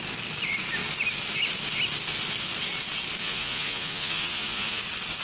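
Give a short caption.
Chicken tikka skewers sizzling steadily in oil and butter on a hot ridged grill pan.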